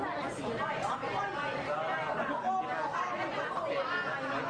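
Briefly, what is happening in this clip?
Overlapping chatter of several voices talking at once.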